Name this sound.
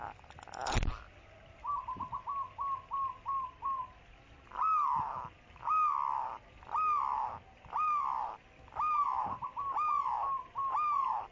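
zebra dove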